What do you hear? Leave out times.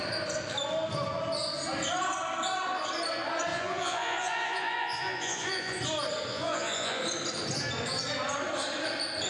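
Live basketball game sound in a gym: a basketball bouncing on the hardwood floor and players' unintelligible voices echoing around the hall.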